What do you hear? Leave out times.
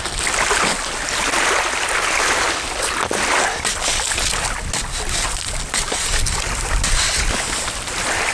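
Digging in gravelly sand: a tool scraping and crunching through stones and grit, with irregular sharp clacks of rocks being moved and set, and sand scooped and let fall by hand.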